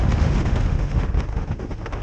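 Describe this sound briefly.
The Rolls-Royce Merlin V12 engine of a 1940 Hawker Hurricane Mk I runs as the fighter taxis, heard from the open cockpit.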